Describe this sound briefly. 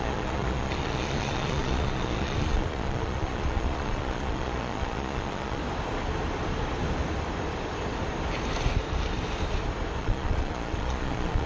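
Longboard urethane wheels rolling fast on rough asphalt under heavy wind noise on the microphone, a steady rushing roar. A brief higher hiss rises over it a few times.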